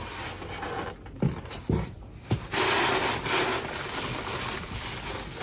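Handling noise from unpacking: three soft knocks about one to two seconds in, then a brief burst of rustling packing material, settling into quieter rubbing.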